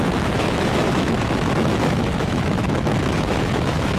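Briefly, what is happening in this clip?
Freefall airstream: a loud, steady rush of wind buffeting the microphone.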